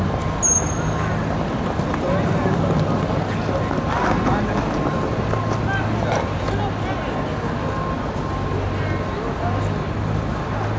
Barcelona, Avinguda del Portal de l´ Angel, vor dem El Corte Ingles mit der quietschenden Tür